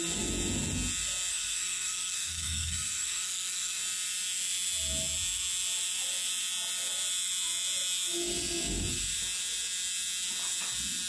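Corded rotary permanent-makeup (tattoo) pen running with a steady high-pitched electric buzz while its needle works pigment into an eyebrow.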